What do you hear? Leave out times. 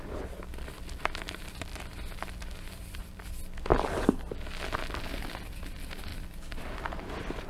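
Bare hands squeezing and rubbing soft, powdery reformed gym chalk.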